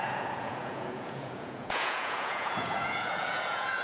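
A single starter's pistol crack about halfway through, starting a sprint race, over steady crowd chatter that grows a little louder after the shot.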